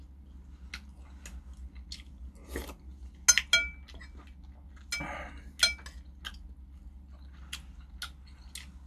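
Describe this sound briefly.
Eating kimchi stew with a metal spoon: scattered short clinks of the spoon against porcelain bowls, some ringing briefly, between chewing and a few slurps.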